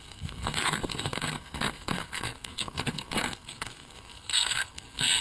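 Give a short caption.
Fox cub nosing and mouthing at a trail camera right against its microphone: irregular sharp clicks and scrapes on the camera housing.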